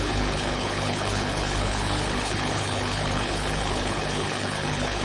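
Steady low electrical hum with an even hiss under it, the background noise of the recording, with no speech.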